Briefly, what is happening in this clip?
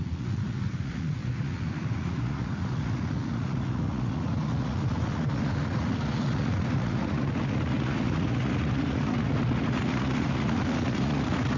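F-16 Fighting Falcon's General Electric F110 turbofan running at high power during a ground engine test, with the jet anchored on a trim pad.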